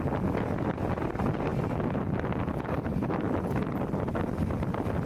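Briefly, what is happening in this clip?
Steady wind buffeting on the microphone from a ride along a road, with vehicle engine and road noise underneath.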